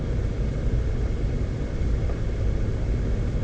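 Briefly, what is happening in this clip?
Steady low rumble of room background noise, with nothing else standing out.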